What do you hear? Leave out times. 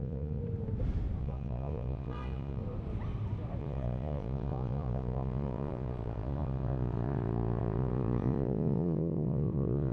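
Road traffic going by, a steady rumble of engines and tyres.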